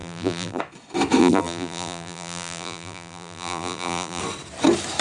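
A few short, faint scrapes and rubs of a pencil scribing a line along a white oak brace and of the wooden piece being handled against the bench.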